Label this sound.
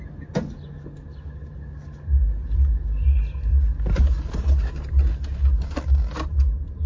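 car engine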